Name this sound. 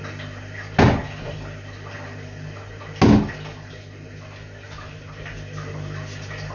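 darts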